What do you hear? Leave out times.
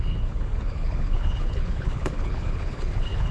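Car driving through deep floodwater, heard from inside the cabin: a steady low engine and road rumble under the rush and slosh of the bow wave against the car.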